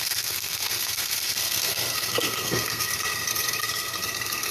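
Oil sizzling and crackling under a wheat-flour roti on a hot tawa. About two and a half seconds in, there are a couple of light knocks as a steel lid is set over the pan, and the sizzling is quieter after that.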